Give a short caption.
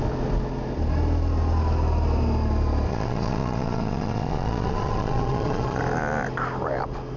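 Suzuki Burgman maxi-scooter engine running while riding.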